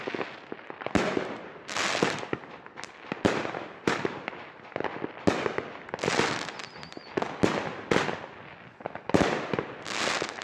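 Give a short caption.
Consumer aerial fireworks firing shot after shot in quick succession.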